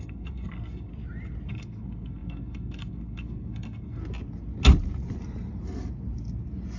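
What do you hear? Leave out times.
Scattered light clicks and knocks from handling around the golf cart's body panels and wiring.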